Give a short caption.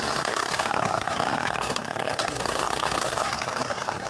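Skateboard wheels rolling steadily.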